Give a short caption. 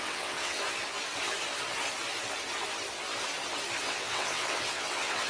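Steady rain falling, an even hiss with no distinct drops or knocks standing out.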